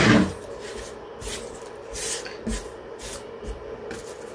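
Brief rubbing noise in the first half-second, then faint scattered rustles and light handling sounds over a faint steady hum.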